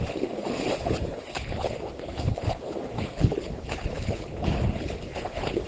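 Someone wading through a shallow flooded marsh: uneven sloshing steps in the water and brushing through dry reeds.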